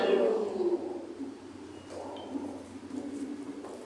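Voices in a church die away within the first second, leaving quiet room tone with a faint, distant voice.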